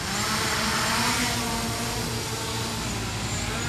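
DROCON Bugs 3 quadcopter's four brushless motors and propellers starting up and running: a sudden onset of a buzzing whine with a rush of air, rising in pitch over about the first second, loudest about a second in, then holding steady.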